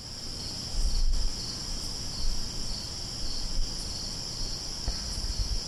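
A steady, high-pitched chorus of insects trilling outdoors, with a low, uneven rumble underneath.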